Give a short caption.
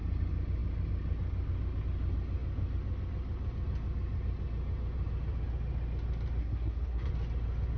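Inboard diesel engine of a river hire cruiser running steadily at low speed as the boat manoeuvres, a deep, even hum heard from inside the wheelhouse.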